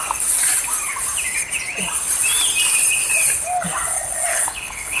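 Outdoor ambience: a steady high-pitched insect drone, crickets or cicadas, with scattered short bird chirps over it.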